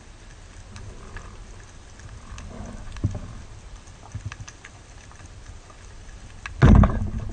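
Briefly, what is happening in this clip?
Speargun firing underwater.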